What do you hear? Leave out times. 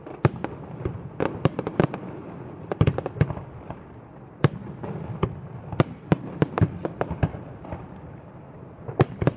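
Fireworks display.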